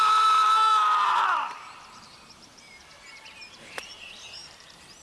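A voice holding one long, high cry for about two seconds; it rises at the start and falls away at the end. Then there is quiet outdoor background, with a single sharp click about three and a half seconds in.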